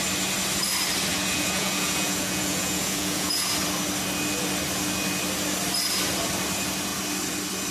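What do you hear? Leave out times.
Automatic spray-painting machine running.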